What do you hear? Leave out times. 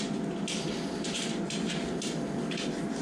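Gerber fillet knife scraping and cutting along a coho salmon fillet as the meat is trimmed off the rib bones.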